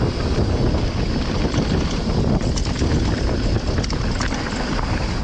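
Wind buffeting the microphone as a downhill mountain bike rides fast over a loose gravel trail, with tyres on stones giving a steady run of small clicks.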